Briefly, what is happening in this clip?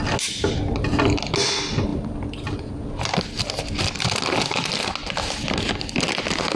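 Handling and eating sounds: crunching and crinkling.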